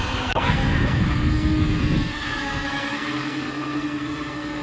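Steady motor hum on a small boat, from the outboard or the electric reel, with a low rushing noise under it that drops about two seconds in.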